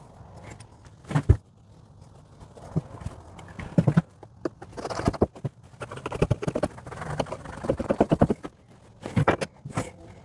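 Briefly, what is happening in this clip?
Rockwool mineral wool batts being handled and pushed into wooden wall stud bays: irregular thumps and knocks, with stretches of rustling and scraping as the slabs are pressed in.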